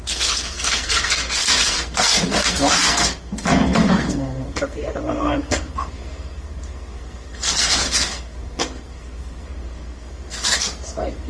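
Irregular rustling and crinkling of parchment paper and handling noise as pastry hand pies are set on the paper in an air fryer basket, in several short bursts. A brief murmured voice is heard near the end.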